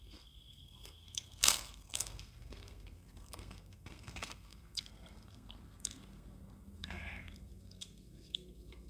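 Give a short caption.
Close-miked eating and food-handling sounds.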